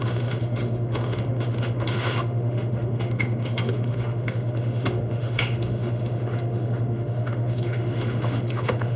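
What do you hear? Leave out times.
Chewing and crunching of a steak quesadilla and tortilla chips in short, scattered bursts with quiet gaps between them, over a steady low hum.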